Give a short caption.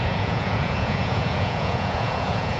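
Boeing 747-400 airliner on landing approach.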